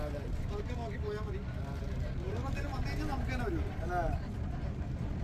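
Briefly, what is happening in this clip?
Road and engine noise inside a moving car, a steady low rumble.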